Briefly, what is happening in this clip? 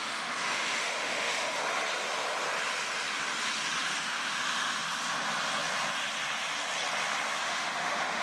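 Dornier 228 twin turboprop engines running on the runway: a loud, steady whine and rush with an even propeller hum beneath.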